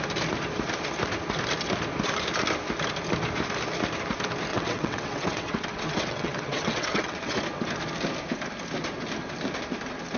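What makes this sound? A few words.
copier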